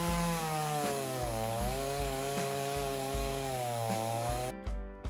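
Ryobi 14-inch chainsaw cutting through a log, its pitch sagging as the chain bogs in the cut about one and a half seconds in and then picking back up, before it stops suddenly near the end.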